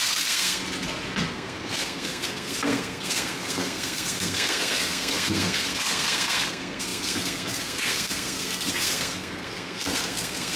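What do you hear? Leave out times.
Kitchen handling noise: plastic food packaging crinkling and produce and small items knocking on the counter.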